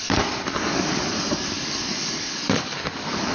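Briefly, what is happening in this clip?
Fireworks going off.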